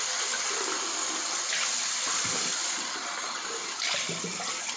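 Bathroom tap running warm water into a shaving mug to rinse out shaving-soap residue, a steady splashing hiss that eases a little about three seconds in. Short sharp clicks come about two and four seconds in.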